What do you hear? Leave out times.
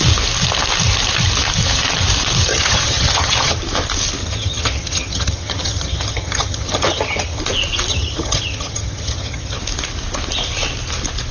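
Small tyangra fish frying in hot oil in an iron karahi over a wood fire.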